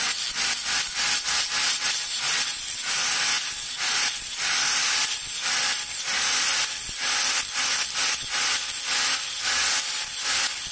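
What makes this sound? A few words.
angle grinder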